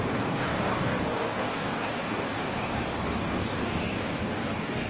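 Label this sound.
traffic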